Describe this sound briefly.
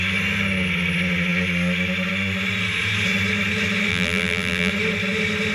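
Electric motors and propellers of an RC drone, heard close up through the GoPro mounted on it.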